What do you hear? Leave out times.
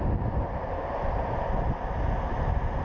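Wind blasting over a moving camera's microphone at downhill speed, with the steady roar of longboard wheels rolling on asphalt beneath it.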